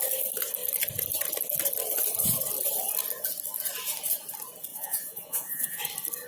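Rock pigeons pecking and stepping among feed pellets on bare concrete: faint, irregular light taps and clicks, with two soft low thumps about one and two seconds in.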